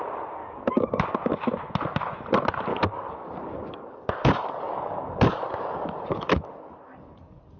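Shotguns firing at driven pheasants: a scatter of near and distant shots, with three louder shots about a second apart in the second half, over a rushing noise that fades toward the end.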